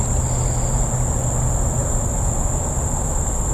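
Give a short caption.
A steady, high-pitched insect drone over a constant low rumble.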